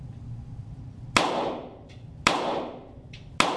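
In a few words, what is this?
pistol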